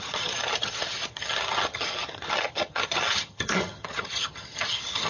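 Scissors cutting through construction paper: a run of crisp snips with paper rustling, and one sharper, louder click about three and a half seconds in.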